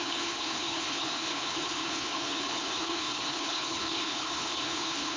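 Steady low hum under a constant hiss, with no distinct events: an electric hot pot running with its broth on the boil.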